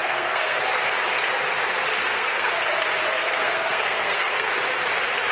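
Crowd applauding steadily, with a few voices mixed in.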